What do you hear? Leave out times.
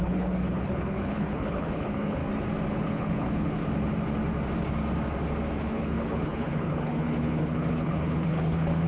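Mercedes-Benz O405G articulated city bus's diesel engine running as the bus drives, its note rising and falling several times as it pulls and eases off.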